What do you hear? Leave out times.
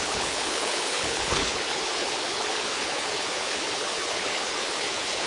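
Steady rushing of river water.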